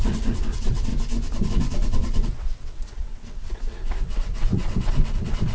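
Cloth rag buffing excess wax putty-stick filler off a wooden chair leg, in quick back-and-forth rubbing strokes. The strokes are firmer for the first half, then lighter.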